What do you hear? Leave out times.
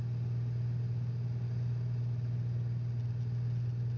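Cessna 210's six-cylinder piston engine and propeller in flight, heard from inside the cabin as a loud, steady low drone that does not change.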